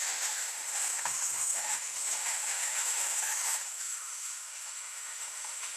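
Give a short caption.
Kitchen mixer tap running steadily into a sink.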